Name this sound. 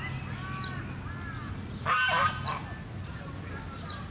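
duck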